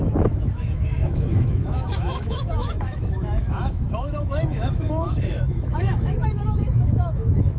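Background chatter of several people talking over a steady low rumble.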